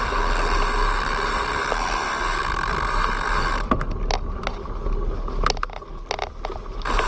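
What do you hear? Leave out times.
Mountain bike riding along a dirt trail, heard from a camera on the bike: a steady rush of wind and tyre noise.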